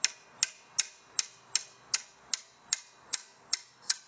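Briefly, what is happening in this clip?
Ratchet wrench clicking as a bolt is undone.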